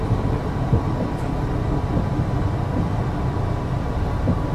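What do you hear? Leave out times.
Class 333 electric multiple unit running, heard on board: the Siemens IGBT traction inverter gives a steady whine at its 1 kHz carrier frequency over low running rumble. A couple of faint clicks are heard.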